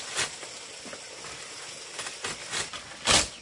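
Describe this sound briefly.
Dry leaf thatch rustling and crackling as it is handled and tucked onto a bamboo roof frame, with a string of short sharp snaps and knocks.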